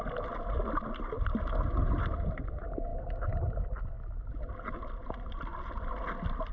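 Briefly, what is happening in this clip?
Muffled underwater sound picked up by a camera held below the surface: rushing, gurgling water with a steady hum that drops out briefly a few times.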